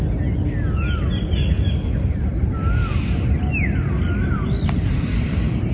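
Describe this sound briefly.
Birds calling with many short, repeated up-and-down whistled notes, over a steady high-pitched insect drone and a low background rumble.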